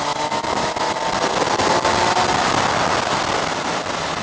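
Kawasaki Z1000SX's inline-four engine pulling along, its pitch slowly rising over the first couple of seconds, on a new engine being run in. Heavy wind rush over the helmet-mounted microphone grows and covers the engine from about two seconds in.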